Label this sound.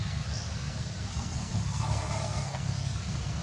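ambient noise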